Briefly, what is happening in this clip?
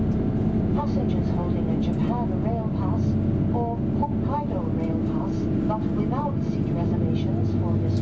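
Cabin sound of a KiHa 283 series diesel railcar under way: a steady engine drone with running noise.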